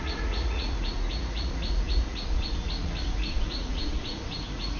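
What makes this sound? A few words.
bird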